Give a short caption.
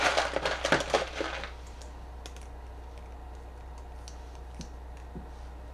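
LECA clay pebbles rattling as they are scooped and poured into a small plastic mesh pot.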